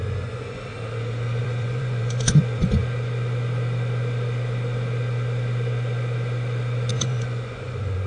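Samsung SpinPoint F1 HD103UJ 7200 rpm hard drive finishing its spin-up with a rising whine, then idling with a steady hum. Brief clicks come from the drive about two and a half seconds in and again near the end, and then the pitch starts to fall as the platters spin down.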